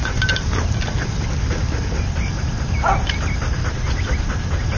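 Wind rumbling on the microphone, with a faint, brief whine from the honoring retriever about three seconds in.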